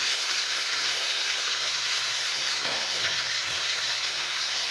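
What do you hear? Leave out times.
Raw chicken pieces hitting hot mustard oil in a steel kadhai and sizzling loudly.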